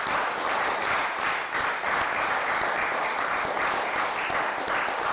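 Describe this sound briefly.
Audience applauding: a steady spell of many hands clapping.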